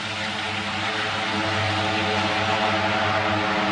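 De Havilland Canada DHC-6 Twin Otter's twin PT6A turboprops at takeoff power: a steady propeller drone over a broad rushing engine noise, growing a little louder toward the end as the plane climbs out close by.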